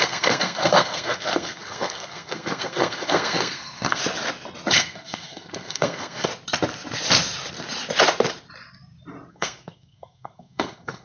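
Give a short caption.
Hands handling a cardboard parcel wrapped in clear plastic film: crinkling of the plastic and knocks against the cardboard.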